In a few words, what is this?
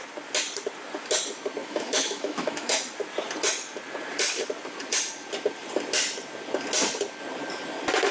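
slide hammer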